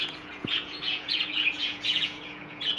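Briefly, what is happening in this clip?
Many small aviary finches chirping continuously, a dense twitter of short overlapping calls.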